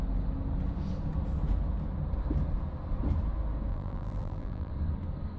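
Class 115 diesel-mechanical multiple unit running slowly, heard from inside the driver's cab: a steady low rumble of the diesel engine and running gear, with a few faint clicks.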